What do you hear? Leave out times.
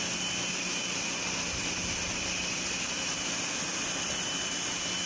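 High-pressure washer spraying a jet of water onto aluminium mesh air-handling-unit filters to wash the dust out. It makes a steady hiss over a low, even hum, unbroken throughout.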